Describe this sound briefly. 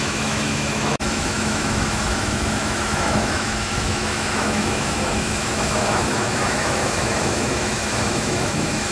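Pressure washer running steadily while its wand sprays water onto a car, a constant motor hum under a broad spray hiss.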